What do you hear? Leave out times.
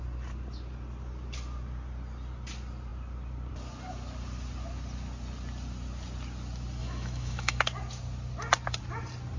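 A steady low rumble.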